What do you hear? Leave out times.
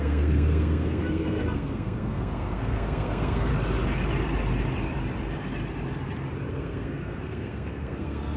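Road traffic passing close by: motorcycle and car engines.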